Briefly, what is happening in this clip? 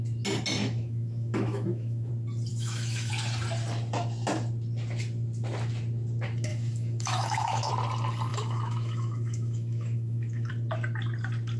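Cookware handled on a gas stove.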